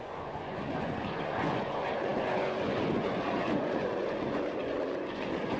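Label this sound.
propeller airplane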